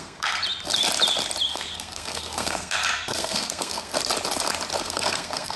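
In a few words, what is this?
duckling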